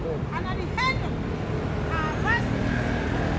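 Steady low rumble of street traffic, with faint voices off the microphone and a few short high-pitched chirping calls.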